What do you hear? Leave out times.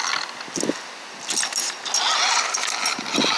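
Small electric RC monster truck (Redcat Volcano 18) whirring as it drives over rough concrete, with scattered clicks and light knocks.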